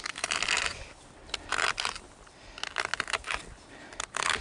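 A knife slicing a stick of raw celery into chunks on a chopping board: a series of short, crisp cuts in several quick groups.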